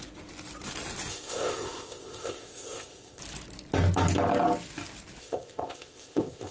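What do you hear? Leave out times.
Plastic packaging bags crinkling and a cardboard box rustling as parts are unpacked by hand, in short scattered rustles and clicks.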